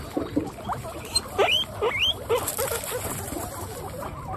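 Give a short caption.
Guinea pigs squeaking in bouts of quick rising calls.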